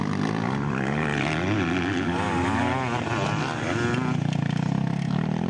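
Several motocross dirt bike engines revving on the track, their pitch rising and falling with throttle. One engine's note swoops up and down strongly for a couple of seconds midway.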